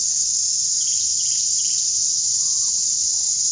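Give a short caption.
Steady, loud, high-pitched drone of an insect chorus. A few short rising chirps come through it at intervals.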